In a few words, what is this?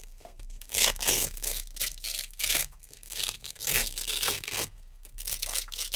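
Velcro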